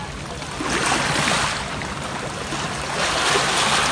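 Small sea waves washing in over a pebble shore and against rocks, swelling twice: about a second in and again near the end.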